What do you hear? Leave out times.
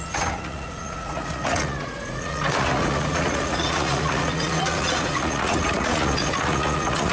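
Garbage truck working.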